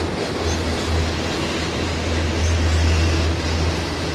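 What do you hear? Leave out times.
BNSF intermodal freight train's container cars rolling past: a steady, loud rumble of steel wheels on rail.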